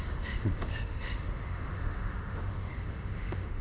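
A bird giving a quick series of short, pitched calls in the first second and a half, over steady low outdoor noise.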